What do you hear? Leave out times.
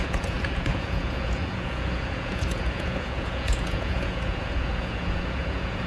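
Computer keyboard keystrokes and mouse clicks, a few sharp clicks at a time, scattered irregularly over a steady low room hum.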